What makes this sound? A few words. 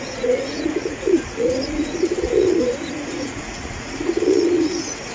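pigeon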